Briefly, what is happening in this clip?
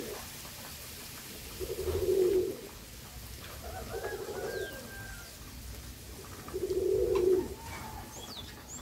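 A pigeon cooing.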